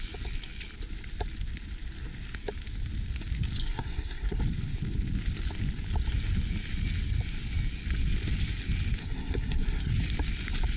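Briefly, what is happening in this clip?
Mountain bike riding down a dirt singletrack: knobby tyres rolling over dirt with a steady low rumble, and many small clicks and knocks as the bike rattles over roots and rocks.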